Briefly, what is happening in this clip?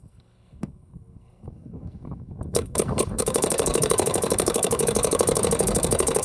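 A Planet Eclipse Geo 4 paintball marker firing in ramping mode on compressed air: a few single shots.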